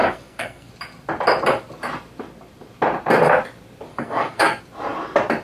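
Jars and containers knocking and clinking together as they are shifted about, someone rummaging through them to find one: a dozen or so irregular clatters and clinks, the loudest near the start.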